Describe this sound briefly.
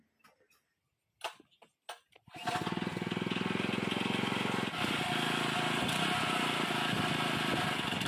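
A few scattered knocks and clatters of plastic harvest crates being handled.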